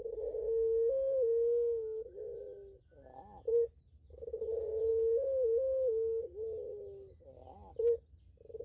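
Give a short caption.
Puter pelung, a long-voiced ringneck dove, cooing over and over.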